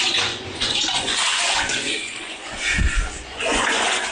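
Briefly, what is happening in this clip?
Water splashing and sloshing in uneven bursts as someone wades through a shallow cave stream.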